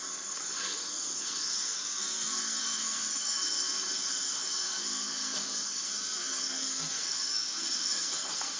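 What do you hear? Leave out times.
Dentist's high-speed drill whining over a steady hiss.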